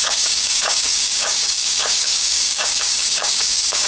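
Thin slices of pork belly sizzling steadily in hot oil, with a knife slicing lemongrass thinly on a cutting board in a regular run of crisp cuts, nearly two a second.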